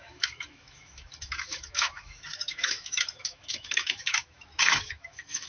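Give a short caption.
Irregular small clicks and clinks of plastic and metal projector parts being handled and fitted by hand.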